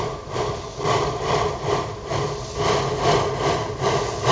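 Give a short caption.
Narrow-gauge forest-railway steam locomotive working under steam towards the listener.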